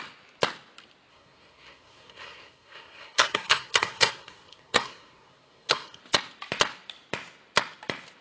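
Paintball markers firing in short sharp pops: two shots early on, then a fast, irregular string of about twenty shots from about three seconds in, during an exchange of fire.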